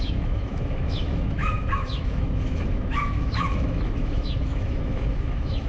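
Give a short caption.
Many birds chirping in the trees: short, quick chirps throughout.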